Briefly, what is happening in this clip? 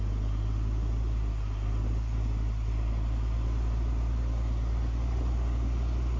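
Heavy diesel engine of earthmoving machinery running steadily under load, a loud, deep, unbroken drone.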